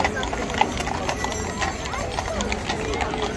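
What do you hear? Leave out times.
Horses' hooves clip-clopping irregularly on an asphalt street as ridden horses and a horse-drawn carriage pass, with the chatter of a crowd of onlookers underneath.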